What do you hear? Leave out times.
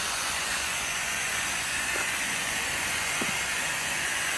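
Steady hiss of a hose spray nozzle misting water over trays of succulent seedlings.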